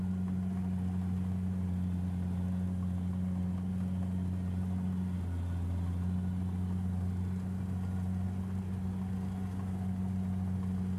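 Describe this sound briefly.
Kubota DC70 combine harvester's diesel engine running steadily while the machine cuts rice in a muddy field.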